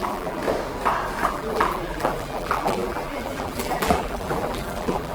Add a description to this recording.
at the security post of the House of Lithuanian Parliament